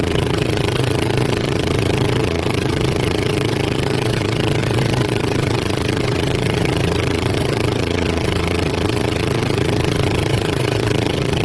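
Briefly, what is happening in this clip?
Towing motorboat's engine running steadily at speed, a constant low hum, over the hiss of rushing water and spray.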